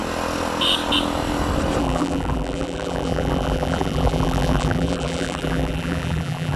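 Motorbike engine running steadily while riding, heard from on the bike with a dense low rumble. Two short high beeps sound about a second in.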